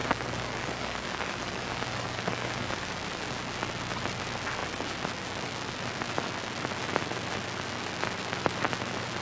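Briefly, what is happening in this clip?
Surface noise of an early sound-film soundtrack.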